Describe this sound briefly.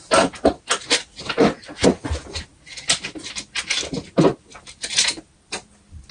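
Irregular clicks, snips and knocks of hand tools and the plastic and metal parts of a CNY E900 embroidery machine being handled during disassembly.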